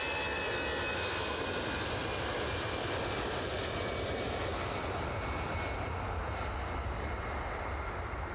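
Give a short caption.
Twin CFM56-7B turbofans of a Boeing 737-800 BBJ2 running at taxi power as the jet rolls past.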